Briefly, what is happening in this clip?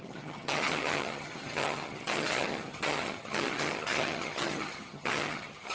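Large hailstones pelting down in a dense, unbroken barrage of thuds and taps.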